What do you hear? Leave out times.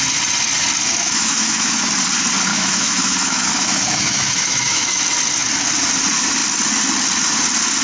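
Electric food processor running steadily at high speed as whole carrots are fed down its tube and shredded, the motor's whine mixed with the grating of carrot.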